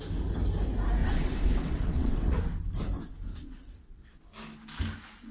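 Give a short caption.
W&W passenger elevator car in motion.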